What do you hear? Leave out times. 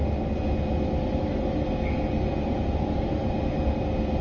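Cabin of an SMRT C151 train standing at a station: a steady hum from the train's onboard equipment over a low rumble.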